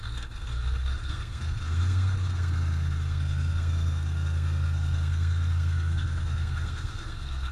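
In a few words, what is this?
truck engine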